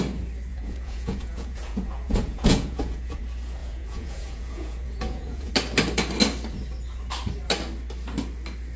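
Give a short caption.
Scattered sharp metal clinks and knocks on a gas stove's stainless-steel top while it is wiped down with a cloth and its wire pan grates are set back over the burners.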